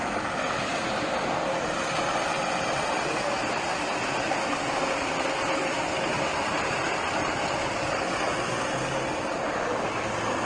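Paddle-wheel pond aerator churning and splashing the water steadily, with the even hum of its motor.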